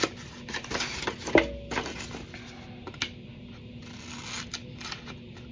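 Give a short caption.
Scissors snipping into the corners of a thin designer-series-paper box, a scattered series of short cuts with paper rustling and scraping.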